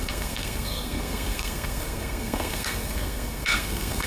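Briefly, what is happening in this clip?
A spatula spreading sponge-cake batter over parchment paper on a baking tray: a few short, soft scrapes and paper crinkles over a faint hiss.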